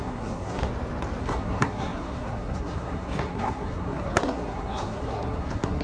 Club Esportiu
Jubilated men playing tennis in a working day morning